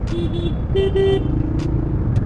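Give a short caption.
Steady engine, wind and road noise of a motorcycle ride on a highway.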